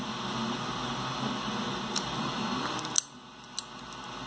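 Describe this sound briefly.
A few light clicks and taps of hard plastic parts and a small screwdriver being handled and fitted together, over a steady hiss.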